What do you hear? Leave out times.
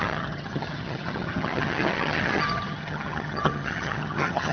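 Water rushing and splashing along the hull of a slow-moving motorboat, swelling and easing, over a steady low engine hum.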